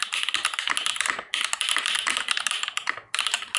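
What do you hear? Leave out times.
Fast, continuous typing on an Iron 180 custom mechanical keyboard with lubed switches (UHMWPE stems, Milky Gateron top housings, Tangerine bottom housings), foam-dampened and with lubed screw-in stabilizers.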